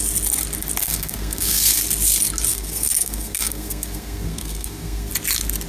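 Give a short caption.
Hands stirring loose plastic sequins and squeezing and stretching glossy slime: crackling clicks and rustles with sticky pops.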